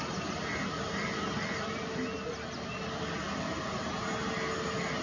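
Steady jet engine noise from an IndiGo Airbus A320-family airliner running at low power on the runway.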